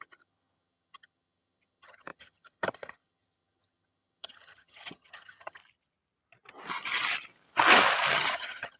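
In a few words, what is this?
leaf rustling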